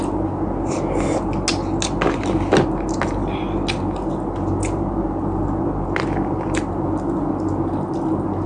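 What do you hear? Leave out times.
A person chewing food and eating by hand from a plastic food tray, with scattered faint clicks and taps, over a steady low hum.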